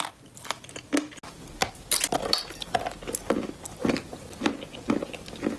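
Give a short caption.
Close-up crunching and chewing of dry edible chalk.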